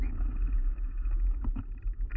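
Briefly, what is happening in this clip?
Rumble of a moving bicycle heard on its camera's microphone: wind buffeting and tyres rolling over a gravel trail, with scattered crunches and rattles.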